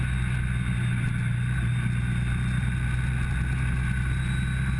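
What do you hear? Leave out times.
Motorcycle engine running at track speed, heard from on the bike.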